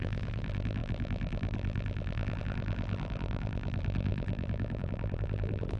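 Fishing boat's engine idling steadily with an even, rapid pulse.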